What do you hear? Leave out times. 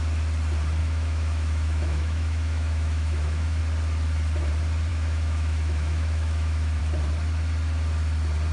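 Concrete pump's engine running steadily, a deep drone, while concrete is pumped through the hose into a footing trench.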